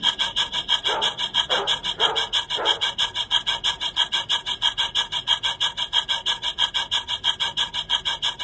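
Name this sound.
model locomotive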